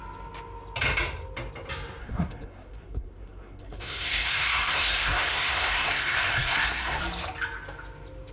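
A couple of clanks as the lid comes off a stainless steel stock pot, then water poured from a saucepan into the stock pot for about four seconds, tailing off near the end.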